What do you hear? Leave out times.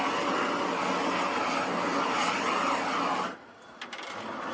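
Hose-fed gas torch running with a steady hiss as it heats a copper pot for tinning.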